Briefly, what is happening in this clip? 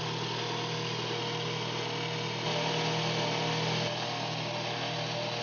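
Electric motor of a SICOLI two-hole paper drilling machine running and spinning its two paper drills through a belt drive, a steady mechanical hum with several fixed tones.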